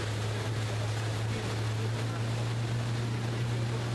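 Towing motorboat's engine running steadily at speed, a constant low drone, with a rush of wind and water over it.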